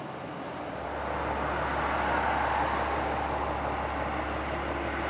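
Fire trucks driving by on the road: a heavy diesel engine hum and tyre noise come in and grow louder about half a second in as a brush truck approaches.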